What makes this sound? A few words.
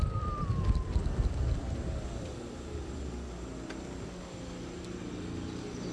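electric motorcycle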